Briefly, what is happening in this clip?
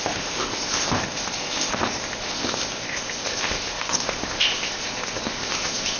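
Water drops falling from the mossy rock overhang of a cave, pattering irregularly onto leaves and wet ground over a steady hiss.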